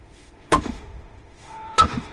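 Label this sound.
sledgehammer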